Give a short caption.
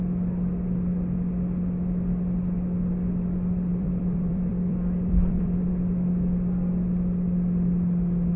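Cabin noise of an Airbus A320 taxiing: the jet engines' steady drone with a low steady hum, heard from inside the cabin.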